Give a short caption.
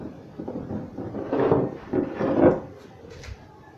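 Handling noise on a wooden tabletop.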